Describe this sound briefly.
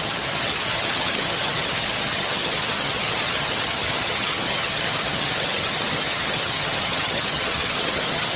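Steady roar of a tall waterfall: a dense, even rush of falling water, heaviest in the hiss range, unchanging throughout.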